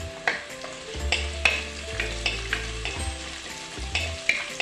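Sliced onions, green chillies and whole spices sizzling in hot oil in a deep nonstick pot, stirred with a wooden spatula that scrapes against the pot in repeated, irregular strokes.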